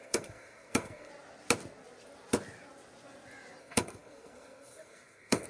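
Long curved fish-cutting blade knocking against a wooden chopping block while scaling and cutting a fish: six sharp knocks, irregularly spaced, between half a second and a second and a half apart.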